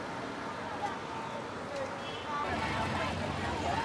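Street crowd noise from a large marching procession: a steady haze of many distant voices mixed with road traffic. It gets louder about two-thirds of the way through, with voices close by.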